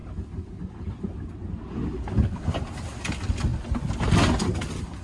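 Seas washing over a sailboat's deck and portlight in rough water, heard from inside the cabin: a steady low rumble with louder rushing surges about two seconds in and again near four seconds.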